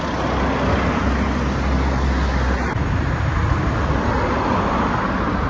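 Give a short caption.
Road traffic: cars passing on the street one after another, their noise swelling and fading, with a low engine hum. The background changes abruptly several times.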